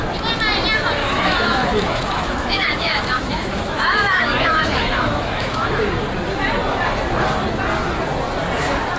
豐原第一零售市場, Fengyuan Dist., Taichung City - Very large indoor market
Very large indoor market, Market cries